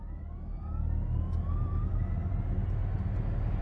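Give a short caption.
Car accelerating hard from low speed, heard from inside the cabin.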